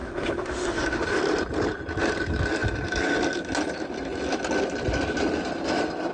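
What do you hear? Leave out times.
Plastic toy push lawn mower rolled over brick pavers, its wheels and mechanism clicking and rattling.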